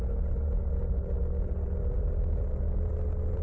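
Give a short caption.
Yamaha MT-07's 689 cc parallel-twin engine running steadily under load, the motorcycle cruising in fourth gear, with a deep rumble.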